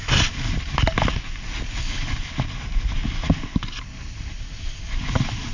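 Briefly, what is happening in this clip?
Skis hissing through powder snow, with wind buffeting the action camera's microphone as a low rumble, and several sharp knocks.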